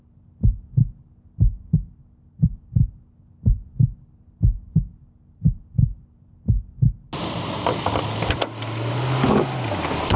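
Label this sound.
rain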